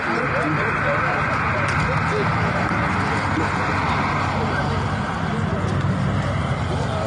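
Indistinct chatter of a small group of people talking at once, with no single voice standing out.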